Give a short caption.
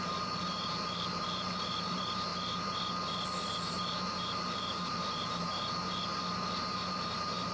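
Crickets and other insects singing in a steady chorus.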